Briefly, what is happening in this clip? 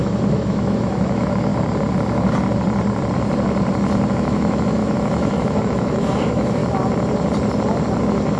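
Caterpillar C13 diesel engine of a NABI 416.15 transit bus, heard from the rear seats inside the bus.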